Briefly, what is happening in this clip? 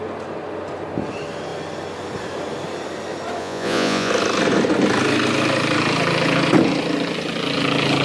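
Mobile crane's diesel engine running steadily.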